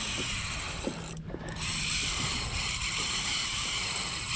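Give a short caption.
Spinning reel running under load from a hooked fish: a fast mechanical ratcheting buzz from the drag and gears in long stretches, broken by a few short pauses.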